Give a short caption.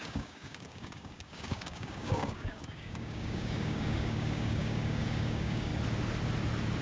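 A boat motor drives an inflatable boat at speed.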